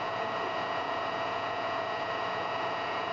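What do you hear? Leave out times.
Lodge & Shipley 21 x 80 heavy-duty engine lathe running under power, its headstock gearing giving a steady whine of several constant tones.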